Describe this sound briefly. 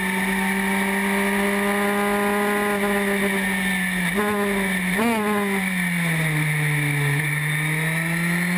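Historic Formula 3 racing car's engine heard from on board, running hard through the gears.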